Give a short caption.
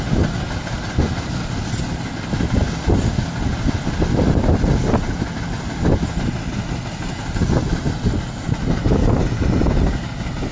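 John Deere 5310 tractor-mounted combine harvester running as it cuts rice: a continuous low rumble of diesel engine and threshing machinery that swells and dips unevenly.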